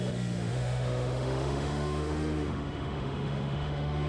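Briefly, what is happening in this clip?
Pit bike engine heard from on board at racing pace, its revs climbing and dropping over and over as the rider accelerates down the straights and backs off for the corners.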